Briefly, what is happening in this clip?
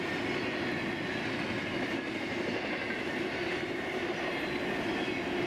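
Eastbound BNSF intermodal freight train passing.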